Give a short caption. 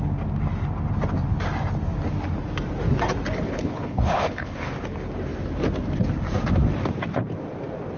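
Steel scissor jack and lug wrench being handled and pressed into a foam storage tray: irregular metal clicks and knocks, with short rubbing squeaks of the foam.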